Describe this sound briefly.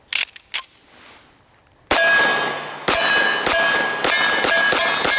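A few metallic clicks as a magazine is seated in a 1911 Commander pistol.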